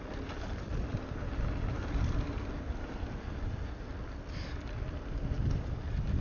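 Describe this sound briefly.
Wind rushing over the microphone and tyres running on dirt as a mountain bike descends a trail, with scattered rattles and clicks from the bike.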